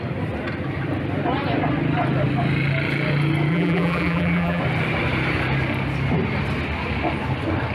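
Outdoor street ambience: people's voices nearby over a low, steady engine-like hum that swells to its loudest about three and a half seconds in and then eases.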